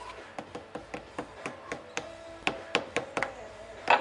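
A hammer tapping a metal three-jaw lathe chuck to seat it onto a very tight-fitting backplate that is not going on square: an irregular series of sharp metallic taps, about three a second, with the loudest strikes near the end.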